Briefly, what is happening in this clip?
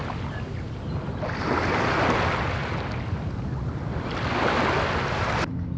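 Small waves washing onto a pebbly sand beach.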